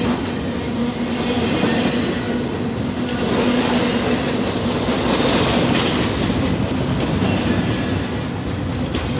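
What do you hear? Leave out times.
Double-stack intermodal freight train rolling past at close range: a steady loud rumble of the well cars' wheels on the rails, broken by repeated clicks as the wheels pass over the track. A wavering high-pitched wheel squeal rises and falls at times.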